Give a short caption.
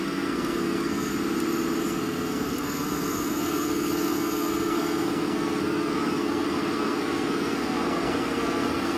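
EP07 electric locomotive running light and approaching, with a steady hum of several tones. A rushing wheel-and-rail noise grows louder as it nears, and the hum rises slightly in pitch.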